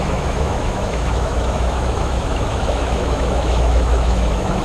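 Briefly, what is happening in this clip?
Creek water flowing steadily past a culvert, with a low rumble underneath.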